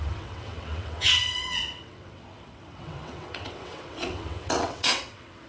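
A metal slotted spoon stirring thick curry in a metal kadai, with two sharp clinks against the pan near the end. A loud, short pitched cry cuts in about a second in.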